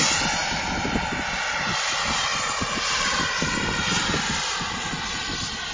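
Xicoy X45 model jet turbine whining as the RC glider flies past and away. The pitch drops just after the pass, then holds steady as the sound fades. Gusts of wind buffet the microphone underneath.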